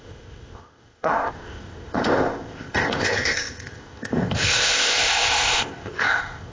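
Handling a stovetop moka pot and a glass jug: several sharp knocks and clinks of metal and glass, a steady rush lasting about a second and a half past the middle, then one more clack as the metal filter basket is set in place.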